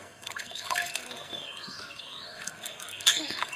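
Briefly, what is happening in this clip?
Water splashing and dripping as a bottle gourd is washed by hand in a steel pot and plate.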